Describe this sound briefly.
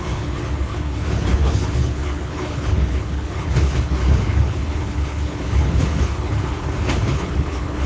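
81-717.5/81-714.5 metro train running along surface track, heard from the driver's cab: a steady low rumble and hum, with the wheels clicking over rail joints here and there, most often in the later part.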